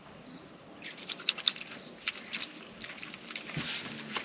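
Water splashing and pattering in short, irregular bursts that begin about a second in: a person washing outdoors with poured water instead of a shower.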